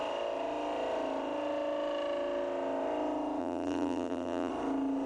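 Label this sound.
wood lathe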